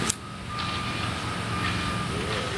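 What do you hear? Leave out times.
Flatbed truck engine running as the truck drives.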